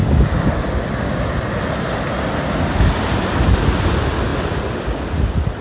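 Atlantic Ocean surf breaking on the beach: the wash of a wave swells and then eases off near the end, over low buffeting of wind on the microphone.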